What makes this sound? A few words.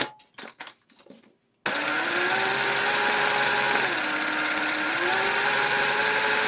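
sewing machine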